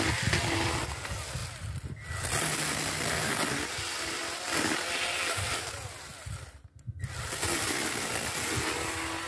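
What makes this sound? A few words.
chainsaw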